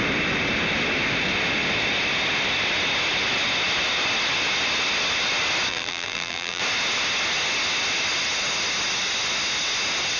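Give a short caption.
Liquid-oxygen and ethanol rocket engine firing during powered ascent, heard through the rocket's onboard camera microphone as a loud, steady rushing noise with several high whistling tones held over it.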